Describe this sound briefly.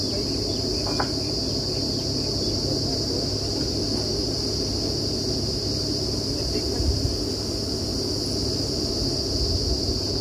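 Truck-mounted borewell drilling rig running steadily with a low droning hum and a steady high-pitched buzz over it. Scattered sharp metal clanks come through, likely from steel drill pipes being handled.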